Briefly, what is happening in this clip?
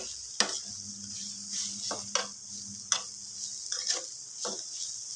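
Paneer bhurji (crumbled paneer with onions and spices) sizzling in a steel frying pan while a spoon stirs it, with frequent clicks and scrapes of the spoon against the pan.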